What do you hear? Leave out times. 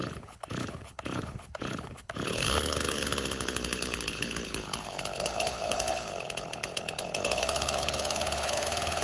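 Stihl MS260 two-stroke chainsaw being pull-started.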